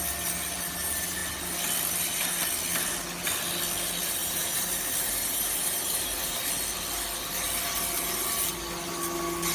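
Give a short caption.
Y83-6300 hydraulic metal-chip briquetting press running with its chip conveyor: a steady motor and pump hum under a continuous scraping hiss of metal shavings.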